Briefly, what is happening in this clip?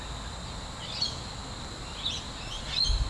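Outdoor evening ambience: scattered short bird chirps over a steady high insect drone and a low rumble.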